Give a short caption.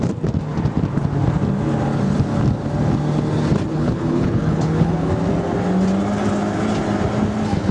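Turbocharged Nissan S13 race car's engine running hard under load, heard inside the cabin.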